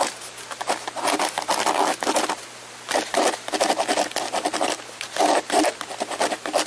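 A crimson rosella feeding, cracking and crunching seeds and grain in its beak and pecking at them on a wooden rail. The sound is a run of irregular sharp clicks and crunches that come in clusters with short pauses between them.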